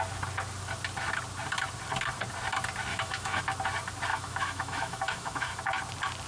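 Irregular plastic clicks and knocks as a flexible hose is worked onto the PVC pipe and union inside a hollow artificial fountain rock, over a steady low hum.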